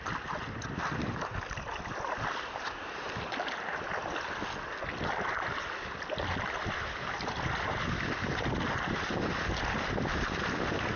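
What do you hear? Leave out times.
Water splashing and rushing along the bow of a Bark Excursion stand-up paddleboard as it is paddled forward, with wind buffeting the microphone.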